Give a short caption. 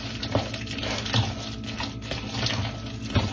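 A wooden spoon stirring a thick, creamy pasta and chicken mixture in a glass bowl: wet squelching broken by irregular sharp knocks of the spoon against the glass, over a low steady hum.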